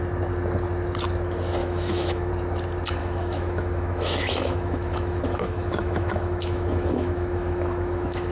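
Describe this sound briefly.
Close-miked eating.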